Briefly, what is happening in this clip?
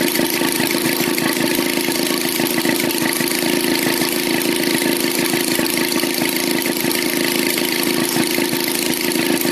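Maytag Model 72 two-cylinder two-stroke engine running steadily with a rapid, even firing beat.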